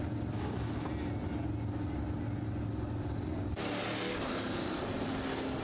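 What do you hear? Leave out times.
Dirt-track stock cars: first a steady low engine drone from cars rolling slowly.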